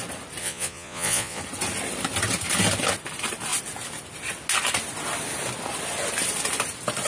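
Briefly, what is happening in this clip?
Kindling and dry wood chips being handled and packed into a wood stove's firebox through the round opening in its cast-iron top plate: irregular rustling with light wooden clatters and knocks.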